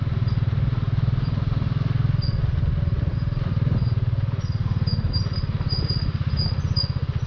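Motorcycle engine running steadily while riding, a loud low rumble with a fast, even pulse. Short high chirps repeat faintly above it, more often in the second half.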